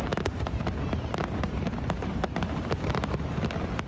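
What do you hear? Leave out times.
Aerial fireworks display: a rapid barrage of shells bursting, the booms running together into a continuous rumble dotted with sharp cracks.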